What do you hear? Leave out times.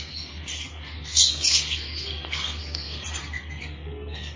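Lovebirds chattering.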